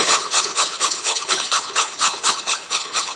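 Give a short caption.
Peeled gourd grated on a stainless-steel box grater.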